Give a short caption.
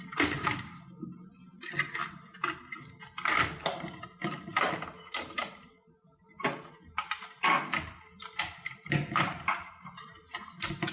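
Irregular light clicks, taps and knocks of hands handling the parts of an opened HP Pavilion DV6 laptop, fitting the motherboard and a cable connector back into the chassis.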